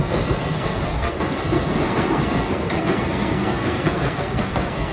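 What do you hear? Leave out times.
An electric commuter train passes close by over a level crossing, its wheels clattering on the rails. The sound builds as the train approaches, stays loud while the cars go by.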